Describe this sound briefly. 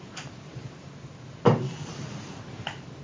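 Stylus tapping on a touchscreen display: about seven light, irregularly spaced taps.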